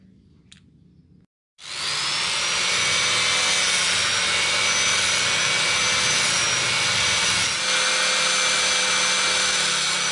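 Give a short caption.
Electric angle grinder with a sanding disc running at full speed, sanding a wooden pen handle, with a steady high whine.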